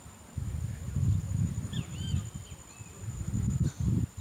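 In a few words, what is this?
songbird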